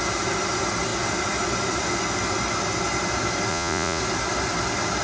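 Steady background noise: an even hiss with a faint low hum and a few thin steady tones, unchanging and with no distinct events.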